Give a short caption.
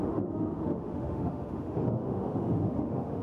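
Thunder over a steady hiss.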